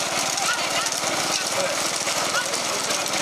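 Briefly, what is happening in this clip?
Motorcycle engines running close behind racing bullock carts, with a rapid, rough, continuous pulsing, and voices shouting over them in short bursts.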